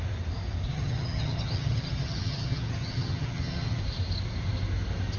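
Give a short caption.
Outdoor background noise: a steady low rumble with faint, short high-pitched chirps and a few light clicks scattered through it.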